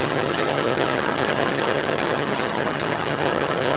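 Steam traction engine running as it drives slowly, with a steady, even beat of about four strokes a second.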